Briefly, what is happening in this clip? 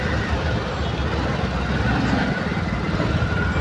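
Dense, slow-moving highway traffic: truck and car engines running close by.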